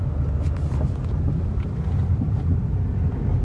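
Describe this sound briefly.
Steady low rumble of a Pontiac G6's engine and tyres heard from inside its cabin as it rolls slowly, with a faint click or two.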